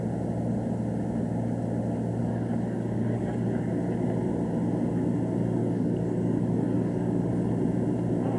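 Steady low mechanical hum with a hiss behind it.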